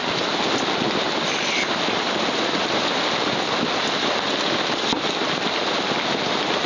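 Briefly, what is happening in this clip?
Heavy rain falling steadily on a tarp: a dense, even hiss with scattered faint ticks.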